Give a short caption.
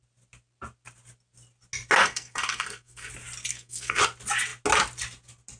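Two short rustles of paper being handled.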